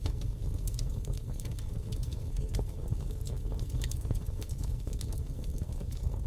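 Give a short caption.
Fire crackling in a metal bin.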